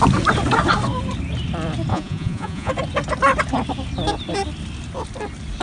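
A flock of chickens clucking as they peck at scattered feed: many short, overlapping calls, busiest in the first second.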